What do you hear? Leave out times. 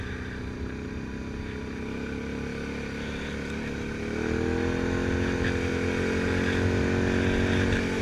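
Can-Am Outlander 1000 XT-P ATV's V-twin engine running while riding.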